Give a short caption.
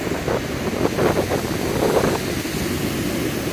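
Ocean surf breaking and washing up a sandy beach: a steady rushing that swells and eases with the waves.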